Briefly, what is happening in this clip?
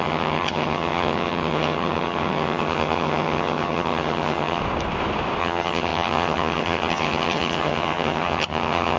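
Strong storm wind blowing across a ship's deck and buffeting the microphone, over the rush of a breaking, spray-swept sea. The sound cuts out for an instant a few times.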